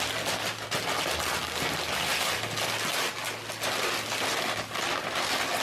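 Christmas wrapping paper crinkling and tearing as a present is unwrapped, with rustling from a large paper gift bag: a continuous run of crackling rustles with several sharper tears.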